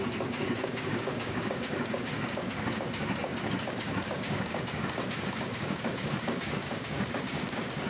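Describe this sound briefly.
Old Ruston Hornsby-pattern desi diesel engine running steadily under load, turning a big flywheel and driving a flour mill by a flat belt, with a fast, even clatter.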